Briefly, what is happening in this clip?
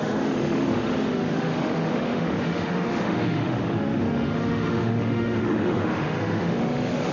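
Several Super Street dirt-track race cars' V8 crate engines running together, a continuous, even drone without a break.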